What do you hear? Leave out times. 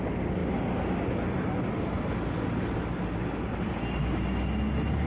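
Fast-flowing floodwater rushing over a road, a steady loud noise.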